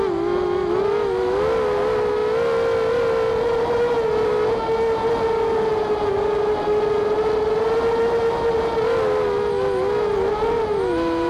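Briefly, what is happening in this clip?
Walkera Rodeo quadcopter's electric motors and propellers whining loudly, heard close from the drone itself.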